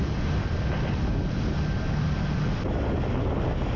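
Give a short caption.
Yamaha jet ski's engine running steadily at speed, with wind buffeting the microphone and water rushing past the hull.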